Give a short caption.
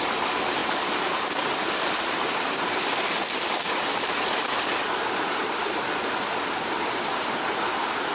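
Shallow river running over rocks, a steady rush of water.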